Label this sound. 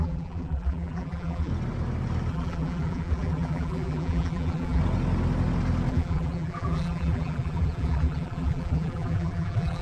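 engine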